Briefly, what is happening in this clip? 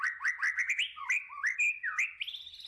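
White-rumped shama (murai batu) singing in long, varied phrases of rapid whistled and trilled notes.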